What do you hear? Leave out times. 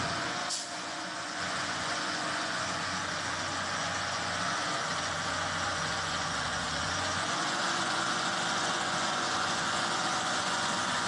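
Foton dump truck's diesel engine running steadily as it drives along a slippery mud road.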